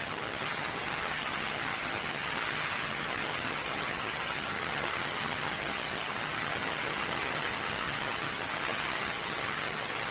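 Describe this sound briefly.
Steady rushing of water, an even hiss that holds without breaks or changes.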